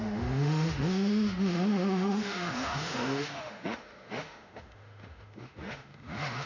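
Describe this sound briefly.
Motocross dirt bike engines ridden hard, revving up and dropping back over and over as the bikes pass one after another.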